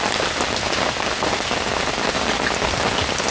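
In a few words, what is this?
rain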